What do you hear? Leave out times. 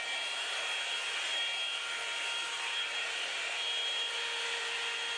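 Revlon One-Step hair dryer brush on its cool setting, running continuously as it is drawn through hair: a steady rush of blown air with a constant motor whine.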